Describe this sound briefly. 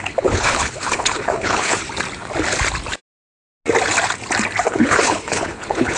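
Splashing and sloshing of people wading through knee- to thigh-deep floodwater, in three short clips.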